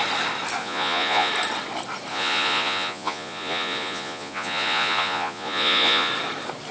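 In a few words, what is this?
dog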